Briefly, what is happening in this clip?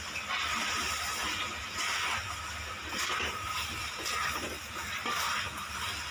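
Fried potato pieces being stirred and tossed in hot chilli sauce in a steel kadai with a wooden spatula and spoon.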